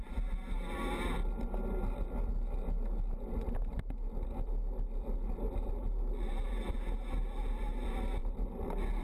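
Mountain bike rolling fast over a dirt singletrack trail, heard from a camera mounted low on the bike: a steady rumble and rattle from the knobby tyres and frame, with a few sharp knocks over bumps.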